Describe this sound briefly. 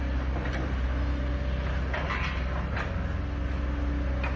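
Diesel engines of tracked hydraulic excavators running steadily under load during demolition, with irregular clattering and crunching of broken concrete and masonry as the buckets pull the building down.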